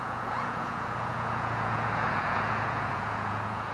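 A road vehicle driving past: its tyre and road noise swells to a peak about two seconds in and fades, over a low, steady engine hum.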